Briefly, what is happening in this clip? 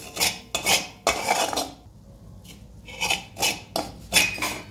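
Metal spatula scraping and knocking against an iron kadai while stirring flour in ghee.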